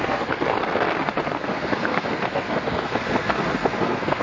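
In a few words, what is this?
wind noise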